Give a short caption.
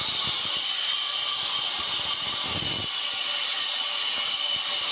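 Electric angle grinder cutting a groove into a brick wall for a water pipe.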